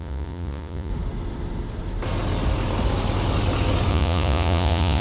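Pickup truck's engine running, a steady low rumble that grows louder about two seconds in.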